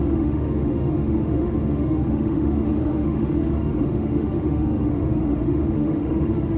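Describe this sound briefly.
Jet airliner engines running steadily, heard from inside the cabin as a constant low drone with a strong hum and deep rumble.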